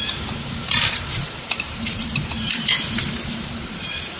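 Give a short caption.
Whittling knife cutting eastern white pine: sharp clicks and snaps as chips pop off at irregular intervals.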